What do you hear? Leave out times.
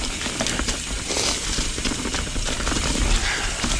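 Mountain bike riding down a dirt singletrack covered in dry fallen leaves and rocks: tyres rolling over leaves and stones, with a steady rumble and many small knocks and rattles from the bike.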